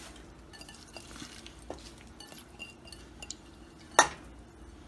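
Chopped spinach being tipped and pushed by hand from a glass bowl into a steel pot: faint rustles and small ticks, with one sharp clink of the glass bowl against the pot about four seconds in.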